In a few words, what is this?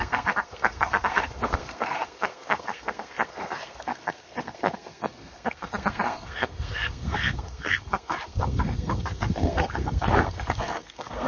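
duck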